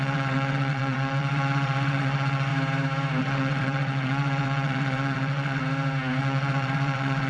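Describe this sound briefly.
The RC boat's twin brushed electric motors running at speed: a steady whine with water rushing past the hull.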